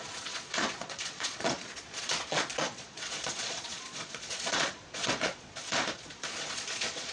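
Clear plastic wrapping crinkling and crackling in irregular handfuls as it is pulled off a small container.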